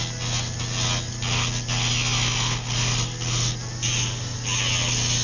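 Small handheld rotary grinder running with a steady hum, grinding bulk off the sides of a pheasant's wing bone. The high grinding hiss comes and goes in repeated short passes as the bit touches the bone, with a longer pass near the end.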